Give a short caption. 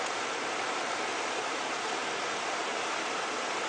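Single-engine light aircraft's piston engine and propeller with rushing airflow, heard from inside the cockpit: a steady, unchanging drone with a constant hum. The engine is throttled back for a power-off practice approach.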